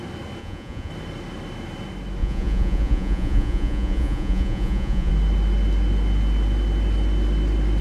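Airliner cabin noise: a steady hum with a thin high whine, joined about one and a half seconds in by a deep, loud low rumble that swells and then holds steady.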